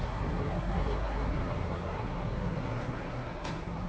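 Steady low rumble of motor-vehicle engines and road traffic, with one light click near the end.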